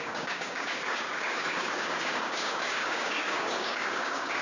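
Crowd applauding: many hands clapping in a dense, even patter.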